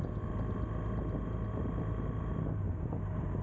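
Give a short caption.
BMW R1200GS boxer-twin engine running steadily at cruising speed, with wind noise on the microphone.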